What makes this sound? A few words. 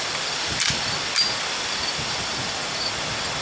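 clicks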